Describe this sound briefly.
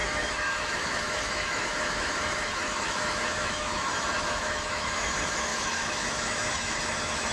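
Heat gun running steadily, blowing hot air onto window tint film to shrink it: a constant rush of air with a steady pitched hum from its fan motor.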